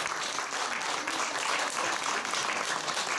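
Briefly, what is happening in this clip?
Audience applauding.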